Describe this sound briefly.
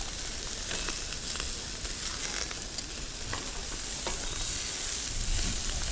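Rabbit pieces sizzling and crackling steadily as they sear on a hot cast-iron grill grate, with a few short clicks of metal tongs against the grate as the pieces are turned.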